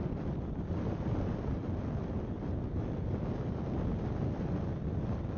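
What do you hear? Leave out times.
Wind rushing over the microphone, with tyre and road noise from an Ola S1 Pro electric scooter riding at speed.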